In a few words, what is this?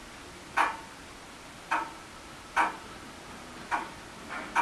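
grandfather clock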